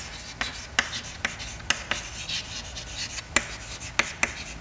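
Chalk writing on a chalkboard: a string of light, irregular taps and short scratches as the letters are written.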